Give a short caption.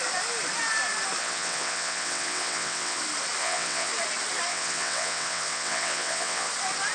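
Steady rush of a plaza fountain's falling water, with children's voices faint beneath it.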